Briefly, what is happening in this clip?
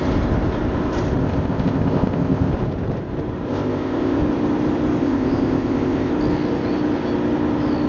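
Charter boat's engine running with a steady drone.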